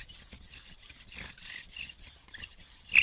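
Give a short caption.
Hazel bow drill in use: the spindle grinds and squeaks in the hearth board with each quick back-and-forth stroke of the bow.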